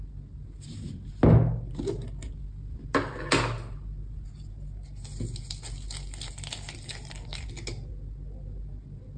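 The snap-on lid of a plastic tub of sandstone texture paste is pried off with a loud sharp snap about a second in, followed by two lighter knocks. From about four and a half seconds in, a palette knife scrapes and stirs the thick, gritty paste in the tub for a few seconds.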